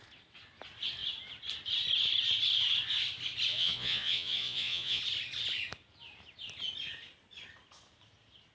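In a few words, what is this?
birds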